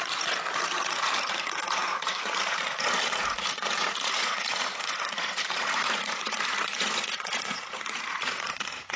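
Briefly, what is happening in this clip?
Many steel marbles rolling and clattering down through the clear plastic cubes and chutes of a Q-BA-MAZE marble run. A few clicks open it.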